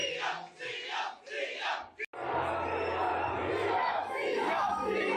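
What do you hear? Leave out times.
A large crowd of people shouting and cheering together.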